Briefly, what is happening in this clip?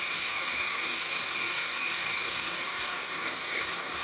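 Scale-model Volvo L220E wheel loader's electric motors and gearing running, a steady high-pitched whine made of several tones.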